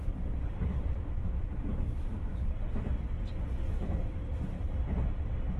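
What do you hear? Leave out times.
Running sound inside the passenger car of an electric commuter train travelling between stations: a steady low rumble of wheels and running gear, with a few faint clicks.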